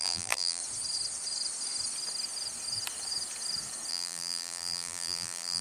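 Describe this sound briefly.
Steady chorus of crickets and other insects, a high rapid pulsing trill.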